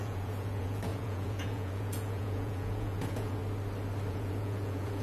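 A few sharp, irregular clicks of a wire whisk and stainless steel bowls knocking together as ginger garlic paste is scraped into flour and whisked, over a steady low hum.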